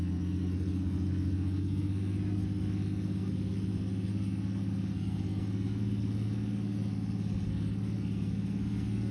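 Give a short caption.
4x4 engines on a snowy trail. First a Jeep Wrangler's engine is heard from outside as it crawls over rocks.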